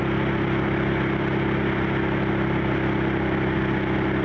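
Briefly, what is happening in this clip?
Motorcycle engine and exhaust running at a steady cruise, under a steady rush of wind on the microphone.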